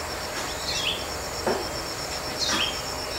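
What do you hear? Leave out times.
An insect trills steadily at a high pitch.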